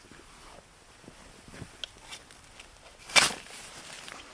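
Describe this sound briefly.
Sandy soil and stones being sifted through a hanging wire-mesh sieve. Several times, a shovelful lands on the mesh with a sudden rattle.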